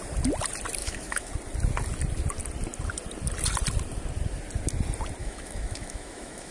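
Water sloshing and trickling close to the microphone, with wind rumbling on the microphone and scattered small clicks and splashes.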